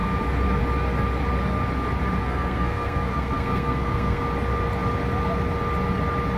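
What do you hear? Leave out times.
Bombardier CRJ-900's rear-mounted GE CF34 turbofans at taxi power, heard from inside the cabin: a steady whine in two tones over a low rumble as the aircraft taxis.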